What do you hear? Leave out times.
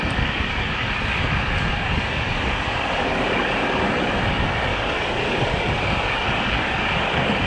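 Diesel engines of a heavy wrecker and a Volvo semi tractor running steadily under load during a winch-out, as the tractor is pulled and lifted back over a curb, with wind rushing on the microphone.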